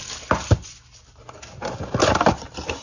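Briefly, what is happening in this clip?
A sealed 2022 Bowman Chrome HTA baseball card box being torn open by hand: packaging tearing and crinkling in irregular bursts.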